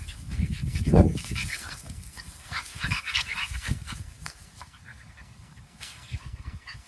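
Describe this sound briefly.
French bulldog puppies panting as they play.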